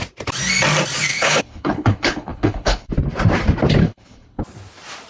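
A cordless drill-driver whirs for about a second, its pitch wavering as it drives a screw into a cabinet panel. Then comes a quick run of sharp knocks and clatters of parts being handled, the loudest a little before the end, and one last click.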